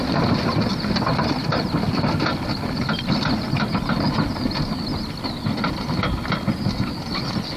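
Wheels and footsteps crunching and rattling on a gravel track: a string of irregular clicks and knocks.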